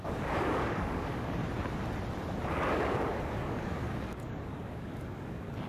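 Steady low outdoor rumble with three louder rushing swells, about half a second in, around three seconds and near the end.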